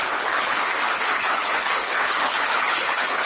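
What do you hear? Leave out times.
Audience applauding, steady and dense clapping that holds at an even level throughout.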